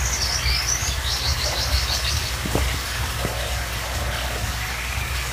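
A small bird chirping: a few quick high glides, then a fast run of about eight short repeated notes that stops about halfway through. Underneath is a steady low rumble, with a couple of faint taps later on.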